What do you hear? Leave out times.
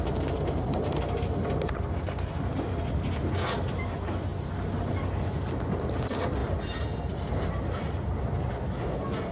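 Narrow-gauge forest railway train running, heard from the locomotive cab: a steady low rumble with scattered sharp clicks and knocks of the wheels over the rail joints and points.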